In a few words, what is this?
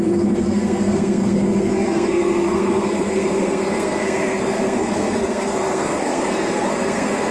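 model train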